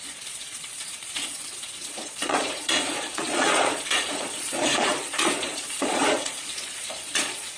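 Oil sizzling steadily as dried red chillies, cashews, dal and onion fry in an aluminium pan. From about two seconds in, a steel ladle stirs and scrapes through them, knocking sharply against the pan several times.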